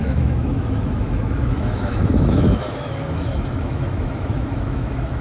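Steady road and tyre rumble inside the cabin of a new Toyota RAV4 travelling at freeway speed. A short louder sound comes about two and a half seconds in, after which the rumble is a little quieter.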